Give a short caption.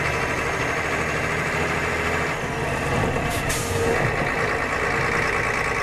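Rear-mounted Scania DS9 8.5-litre six-cylinder turbo diesel of a Scania K92CR coach running under way, heard from inside the passenger cabin with road noise.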